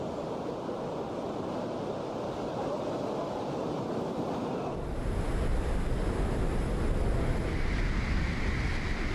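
Hurricane eyewall wind and driving rain make a loud, steady rushing noise. About four and a half seconds in, a deeper rumble of wind buffeting the microphone joins in.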